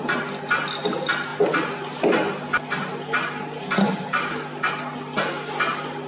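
Clock-like ticking, roughly two ticks a second, over a faint steady hum.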